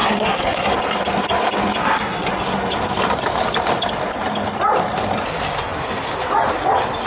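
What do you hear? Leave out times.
Lionel G scale Thomas the Tank Engine model train running on its track: a low motor hum with a quick, regular ticking. A few short high whines come in now and then.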